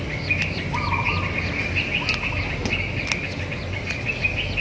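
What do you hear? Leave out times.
Small birds chirping and calling in the garden trees: many short calls, repeated and overlapping, at two pitches.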